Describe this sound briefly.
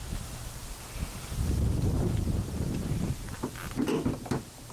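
Wind gusting on the microphone, with several clunks and knocks.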